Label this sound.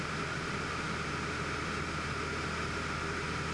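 aircraft engine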